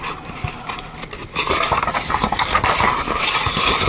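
A paper pack of foundation piecing paper being handled: faint irregular rustling and small clicks of paper, sparse at first and getting busier about two seconds in.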